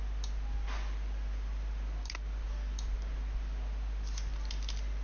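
Computer mouse clicking: one sharp click about two seconds in, with a few fainter clicks around it, several close together near the end. A steady low hum runs underneath.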